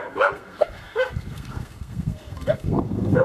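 Dog barking in short, sharp barks, several in quick succession at first and then a few more spaced out, over a low rumble.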